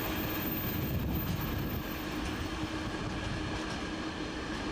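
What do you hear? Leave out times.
Container wagons of a freight train rolling past at speed: continuous wheel-on-rail noise with a steady tone through it and scattered clicks as the wheels cross the rails.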